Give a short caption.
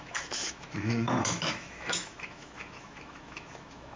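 Spoon and utensils clinking and scraping against a plate and bowl while eating, as sharp scattered clicks, with a few short vocal murmurs from the eater.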